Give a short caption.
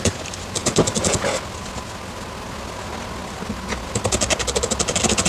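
Felting needle stabbed rapidly and repeatedly through wool into a foam felting mat as a layer of wool is felted onto the core.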